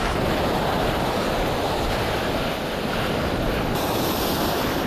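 Sea waves and surf, with wind buffeting the microphone.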